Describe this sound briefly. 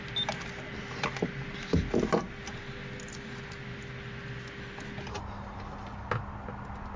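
Multimeter test leads and wiring being handled at a car's fuel pump connector.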